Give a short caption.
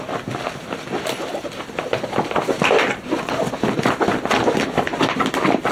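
A diamond-painting canvas and its clear plastic cover being unrolled and handled: crinkling and rustling of plastic.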